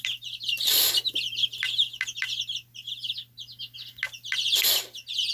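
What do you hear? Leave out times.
Birds calling steadily in the background, with a faint low hum.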